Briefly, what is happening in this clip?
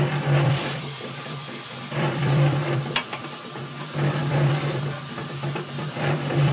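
Small electric cement mixer running with its drum turning.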